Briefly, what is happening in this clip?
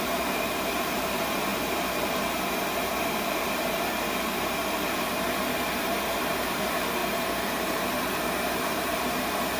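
Lopet propane glass-working burner with a concentrated flame, burning with a steady, unchanging hiss.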